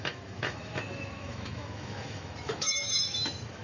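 Steady low rumble with a few light metal clicks, and a brief high metallic squeal about two and a half seconds in.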